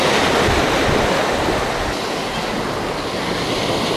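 Ocean surf breaking on a beach and washing up the sand, a steady rush, with wind buffeting the microphone in low rumbles, strongest in about the first second.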